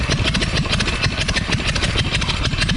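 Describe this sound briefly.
Verner 3V three-cylinder radial aircraft engine running steadily, a fast, even train of firing pulses.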